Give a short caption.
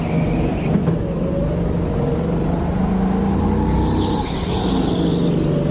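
Go-kart engine heard from on board while lapping, its pitch rising and falling as it accelerates and lifts, with a few sharp knocks.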